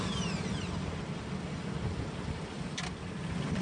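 Chevrolet Astro van's V6 engine idling steadily just after starting, with a falling whine that fades out in the first second and a single click about three seconds in.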